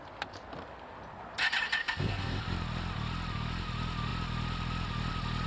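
Campagna T-Rex 14R's Kawasaki ZX-14R inline-four, fitted with Jardine slip-on mufflers, being started. A couple of clicks come first, then the starter cranks briefly. The engine catches about one and a half seconds in and settles into a steady idle.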